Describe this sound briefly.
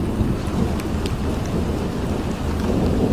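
Thunderstorm: a steady low rumble of thunder under the hiss of falling rain, with a few sharp ticks of drops striking close by.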